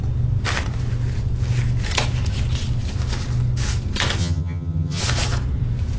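Paper banknotes being flicked through one by one as they are counted by hand: a series of short, crisp paper rustles, irregular and about one a second, over a steady low hum.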